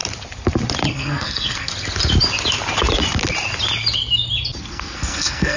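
Dry twigs, grass stems and brambles rustling, crackling and snapping as they are pushed aside and handled close to the microphone, in irregular clicks with a louder cluster of snaps about two and a half seconds in.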